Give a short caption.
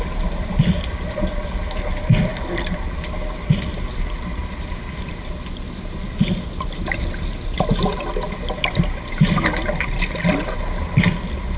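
Underwater noise picked up by a GoPro in its waterproof housing: a muffled, steady low rush of water with gurgles and a scattered handful of sharp knocks.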